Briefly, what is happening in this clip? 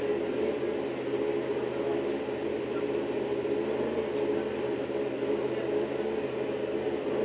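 Steady machine hum, a constant low drone with several tones held level throughout.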